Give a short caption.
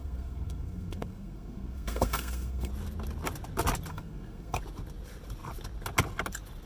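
Someone chewing a biscuit and handling a paper food box, with scattered rustles and clicks over a low steady hum in a car cabin.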